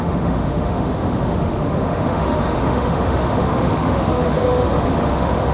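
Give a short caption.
Scania truck driving into and through a road tunnel: steady engine and tyre noise heard from the cab, slowly growing a little louder.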